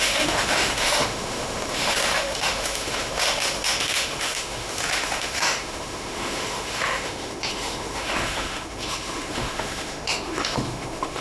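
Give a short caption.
Chicken curry sizzling and crackling in a nonstick pan, with a wooden spatula stirring and now and then knocking against the pan.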